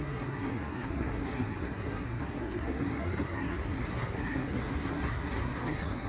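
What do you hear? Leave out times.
Empty hopper wagons of a long freight train rolling past close by: a steady, loud rumble and rattle of steel wheels on the rails.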